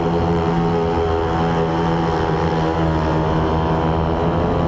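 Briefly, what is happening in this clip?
500 cc single-cylinder speedway motorcycle engine running at race speed, heard from a camera mounted on the bike.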